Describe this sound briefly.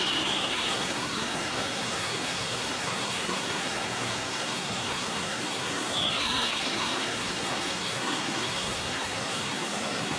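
Japanese robin singing.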